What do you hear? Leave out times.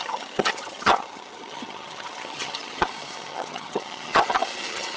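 Stones being laid one on another to build up a ditch embankment.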